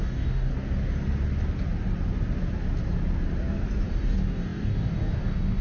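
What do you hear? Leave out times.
Steady city road traffic: cars and buses passing on a busy multi-lane road.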